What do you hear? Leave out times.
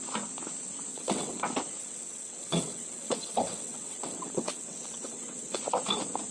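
Irregular knocks and heavy thuds as oil palm fruit bunches are speared with a spiked pole and thrown into a pickup truck's bed, landing on the load.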